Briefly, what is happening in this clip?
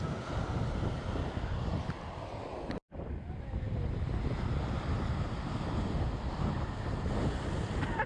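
Sea surf breaking and washing over shoreline rocks, with wind buffeting the microphone.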